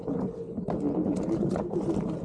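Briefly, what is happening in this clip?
Onewheel GT's hub motor whining steadily, its pitch shifting slightly with speed, while the board's tyre rolls over a rough dirt-and-rock trail with frequent knocks and clatter from bumps.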